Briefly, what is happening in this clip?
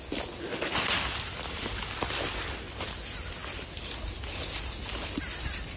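Footsteps and rustling through tall grass and brush, with a few knocks.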